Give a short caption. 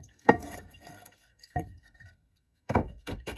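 Water and old gear oil splashing and dripping into a drain pan as the cover comes off a Dana 44 differential, with scattered sharp clicks and knocks of metal. The fluid is mostly water, with little gear oil left in the axle.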